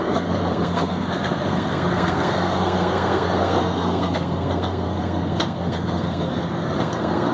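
Passenger cars of a train rolling past close by: a steady rumble of wheels on rail, with scattered clicks and a low hum that drops out near the end.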